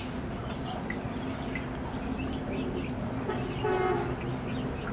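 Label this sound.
bird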